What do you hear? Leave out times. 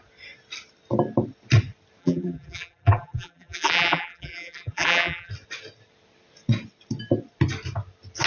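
Kitchen knife slicing a cucumber on a wooden cutting board: irregular cuts, about five of them crisp and louder, with softer knocks of the blade on the board in between.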